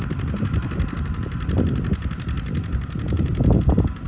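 Tractor diesel engines running under load as a four-wheel tractor tows a stuck Kubota RT140 single-cylinder walking tractor and its rice trailer through deep mud, with a fast, even engine beat.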